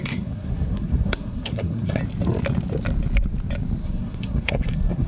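Ice cubes clinking in a glass near the start, then scattered small clicks, all over a steady low rumble.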